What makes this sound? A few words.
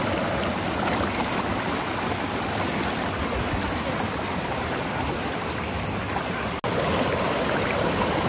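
stream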